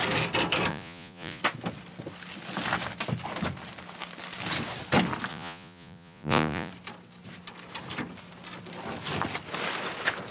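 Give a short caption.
Sacks of ore being handled and set down: irregular thuds and rustling over a low steady hum.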